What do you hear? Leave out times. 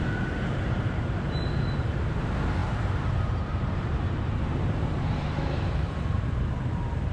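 Street traffic.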